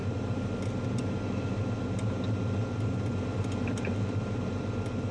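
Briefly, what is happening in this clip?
Cirrus SR22's six-cylinder Continental IO-550 engine running steadily at low taxi power, with a few light clicks scattered over the drone.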